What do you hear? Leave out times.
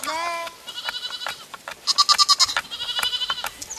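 A flock of sheep bleating over and over, some calls low and some high-pitched, from several animals. Sharp wooden knocks come in between as firewood is split and pried apart.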